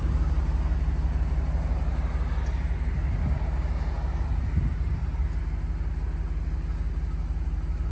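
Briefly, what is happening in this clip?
2010 Jeep Grand Cherokee SRT8's 6.1-litre Hemi V8 idling steadily.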